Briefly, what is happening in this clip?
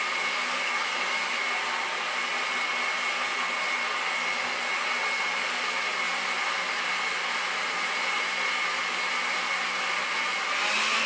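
Countertop blender running steadily, puréeing chicken livers and hearts with rice and broth.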